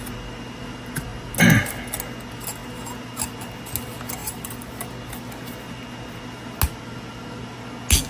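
Tweezers and thin copper strip handled on a work mat, with a short metallic clatter about one and a half seconds in. Late on come sharp snaps, one small and then a louder crack with a brief rattle after it: the AWithZ P120D spot welder's AW240 pen firing into a copper–nickel–copper sandwich.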